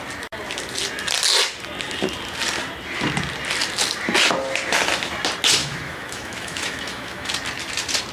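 Clear plastic packing tape being cut and torn off a cardboard box, with crinkling tape and cardboard scraping and knocking as the box is handled. Several louder rips stand out, about one and a half seconds in, then near the middle.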